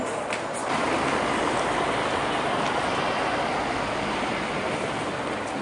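City street noise: a passing vehicle gives a steady rushing noise that comes in about half a second in, after a few sharp clicks.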